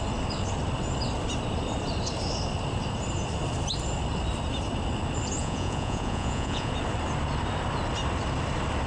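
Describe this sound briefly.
Small songbirds giving short chirps and call notes over a steady outdoor background hiss, with a few sharp taps.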